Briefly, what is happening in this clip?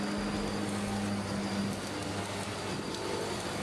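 Electric arc welding: the arc's steady crackling hiss, with a steady low hum underneath.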